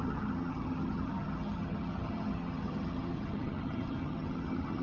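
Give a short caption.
Downtown street traffic.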